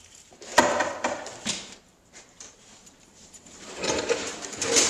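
Handling noise on a body-worn camera: a sharp knock about a second in, then rustling and scuffing as the wearer moves, growing louder near the end.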